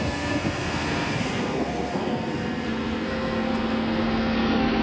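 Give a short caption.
Heavy machinery running with a dense, steady rumble.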